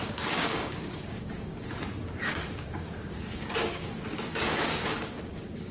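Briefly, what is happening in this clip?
Crinkling and rustling of a silver foil packaging bag and tissue paper being handled while clothing is pulled out of a box, in several short rustles.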